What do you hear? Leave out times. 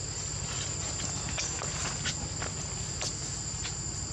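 Steady high-pitched insect chorus, two unbroken tones running throughout, with scattered soft clicks and rustles.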